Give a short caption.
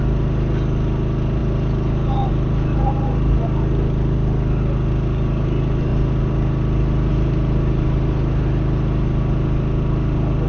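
A steady low mechanical hum, an engine-like drone made of several even tones over a low rumble.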